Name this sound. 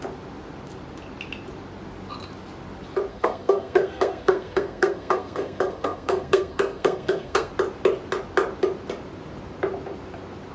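stirring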